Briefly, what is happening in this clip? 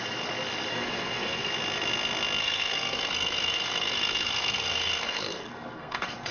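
Small benchtop vortex mixer whirring as a glass tube is held on its rubber cup.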